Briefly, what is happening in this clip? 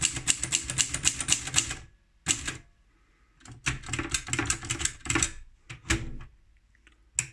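Adler Junior E portable manual typewriter being typed on.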